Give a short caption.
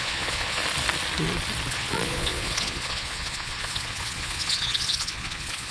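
Sel roti batter frying in hot oil in an iron kadai.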